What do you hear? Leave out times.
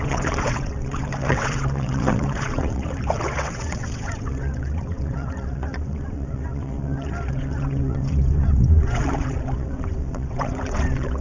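ONNO paddle blades dipping and splashing into lake water in a steady stroke rhythm.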